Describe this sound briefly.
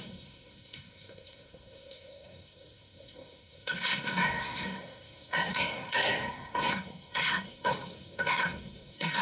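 Metal slotted spatula scraping and scooping fried onions across a cast-iron skillet, in clusters of short scrapes and ringing metal clinks, with the oil sizzling faintly in the hot pan.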